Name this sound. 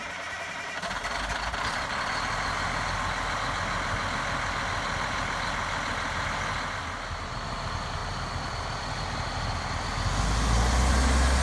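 truck engine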